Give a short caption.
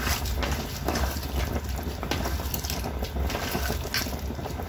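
Hands patting and shaping minced-meat cutlets in a bowl, coating them in breadcrumbs: soft irregular pats and small crackles over a low steady hum.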